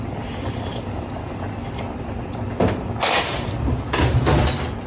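Pot of soup boiling gently on an electric stove with a low, steady bubbling. About two and a half seconds in come a few sharp knocks and a short clatter of handling at the pot, as the soup is scooped out for tasting.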